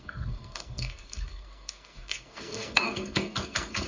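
A sharp knock at the start, a few light taps, then a spiral spring whisk beating eggs in a ceramic bowl from about two and a half seconds in, its metal coil clinking against the bowl about three times a second.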